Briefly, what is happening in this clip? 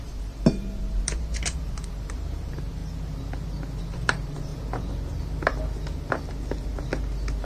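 A dozen or so irregular sharp clicks and taps of a small screwdriver and plastic and metal parts being worked at the headband joint of a HyperX Cloud Alpha headset, over a faint low steady hum.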